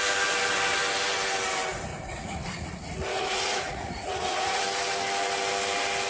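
Steam locomotive's whistle blowing, several tones sounding together: a long blast, a short one about three seconds in, then another long blast, over the rumble and hiss of the moving train.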